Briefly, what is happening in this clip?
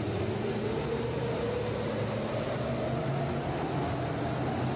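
Monstermax 2's twin Duramax diesel engines running hard while the truck, on blocks, spins its giant tires in the air to sling off mud. A driveline whine climbs steadily in pitch as the wheels speed up.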